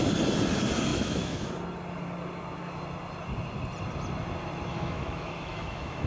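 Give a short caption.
Narrow-gauge RBS RABe 4/12 NeXT electric railcar passing close.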